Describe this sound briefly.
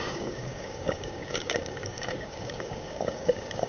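Scuba regulator breathing heard underwater.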